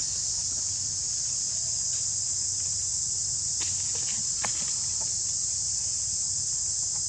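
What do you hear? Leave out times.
Insect chorus giving one continuous high-pitched drone that never breaks. A few faint clicks sound here and there.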